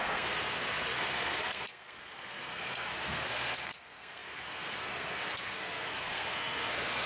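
Steady rushing noise of airflow inside an airliner cockpit. Twice, about one and a half and three and a half seconds in, it is cut by a click and drops away, then swells back up over a second or two where the footage cuts from one clip to the next.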